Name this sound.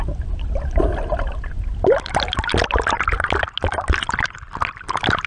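gull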